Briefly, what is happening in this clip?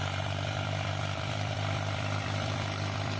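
New Holland 5620 tractor's diesel engine running steadily under load as it pulls a cultivator through ploughed soil: a low, even drone.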